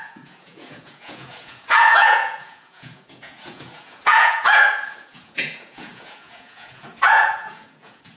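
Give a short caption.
A Shoodle (a shih tzu–poodle cross) barking in play at balloons.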